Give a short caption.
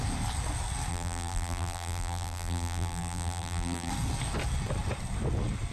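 Boat's outboard motor running steadily under a heavy low rumble and hiss of the boat moving on open water.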